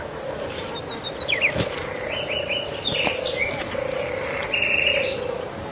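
Birds chirping and calling in short, quick notes, loudest about four and a half seconds in, over a steady low hum.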